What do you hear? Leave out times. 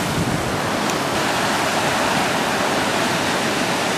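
Rough surf breaking and washing over a rocky shore, with wind buffeting the microphone.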